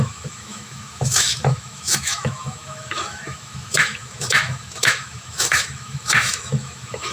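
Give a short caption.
Kitchen knife slicing a red onion on a wooden cutting board.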